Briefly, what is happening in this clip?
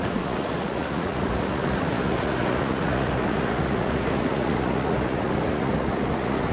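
Steady rushing noise of sea surf, mixed with wind on the microphone.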